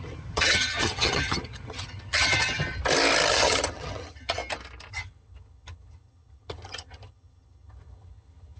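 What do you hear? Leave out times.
A cordless power tool run in short bursts on bolts, with metal clinks and knocks of bolts and tools being handled.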